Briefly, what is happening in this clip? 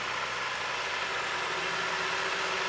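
Heavy truck diesel engine idling steadily under a steady hiss.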